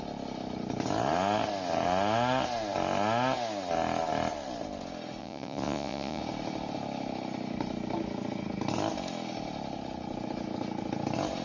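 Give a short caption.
Petrol chainsaw cutting lengthwise along a log under load.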